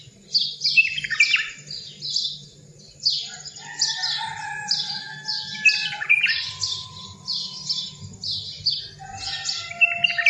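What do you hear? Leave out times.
Songbirds chirping and singing quietly: a dense, continuous run of rapid high chirps, with a few lower whistled notes and quick downward-sweeping calls mixed in.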